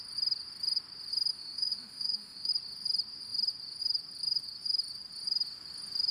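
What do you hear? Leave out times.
Insect chirping.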